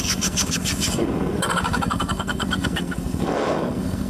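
Yamaha XT250's single-cylinder four-stroke engine running at a steady idle, with a fast, even ticking over it for much of the time.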